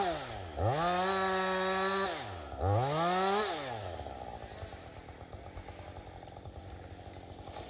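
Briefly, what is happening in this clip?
Two-stroke chainsaw cutting in short bursts. It revs up and drops back to idle about a dozen times, in four groups.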